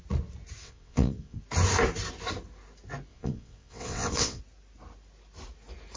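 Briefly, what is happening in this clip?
Kitchen knife cutting raw potatoes into wedges on a plastic chopping board.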